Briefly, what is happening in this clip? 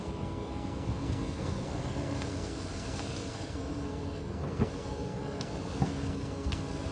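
Doosan DX225LCA crawler excavator working: its diesel engine runs steadily under a whine whose pitch bends up and down as the boom and bucket move. Scattered sharp knocks come through as the bucket works through soil and brush.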